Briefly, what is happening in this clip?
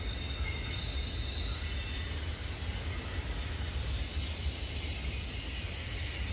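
A freight train of multilevel autorack cars rolls past with a steady rumble of steel wheels on rail and a high wheel squeal.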